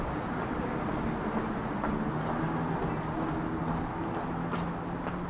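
City street ambience: a steady low rumble of distant traffic, with a faint engine-like hum from about one and a half seconds in. A few light footstep taps sound over it.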